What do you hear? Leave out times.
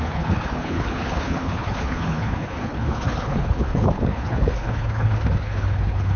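Engine drone and road noise heard inside a moving vehicle's cabin.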